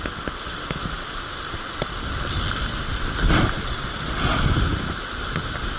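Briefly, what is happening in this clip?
Steady rush of water spilling over a low weir dam, with wind buffeting the microphone in an irregular low rumble and scattered faint clicks.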